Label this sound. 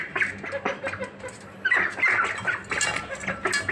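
poultry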